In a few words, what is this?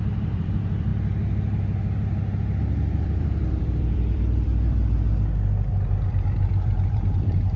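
car engine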